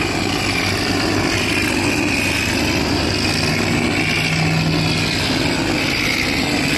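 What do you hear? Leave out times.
Hose-fed mortar spray gun blasting wet plaster onto a brick wall with compressed air: a steady, unbroken rushing hiss over a low mechanical drone.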